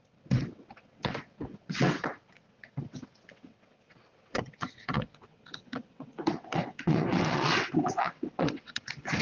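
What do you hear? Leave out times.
Handling noise from a camera being repositioned on a mount: scattered knocks and clicks.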